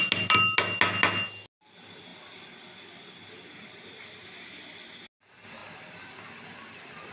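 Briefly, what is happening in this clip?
Steel pestle pounding peppercorns in a small steel mortar.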